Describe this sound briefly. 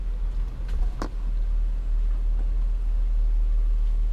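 Off-road vehicle driving along a dirt trail, picked up by a camera on its hood: a steady low rumble from the engine and running gear.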